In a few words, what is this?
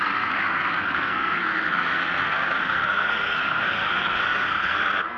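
motocross bikes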